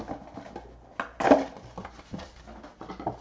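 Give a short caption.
Wrapped trading-card packs rustling and crinkling in the hands as they are pulled from a box and stacked, with scattered sharp taps as packs are set down on the table.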